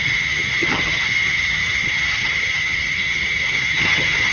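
Night insect chorus: a steady, high-pitched, continuous trill.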